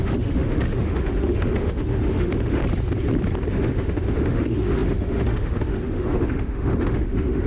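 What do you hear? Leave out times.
Loud, steady wind buffeting the microphone of a camera on a racing bicycle at speed, a dense low rumble with small knocks and rattles throughout.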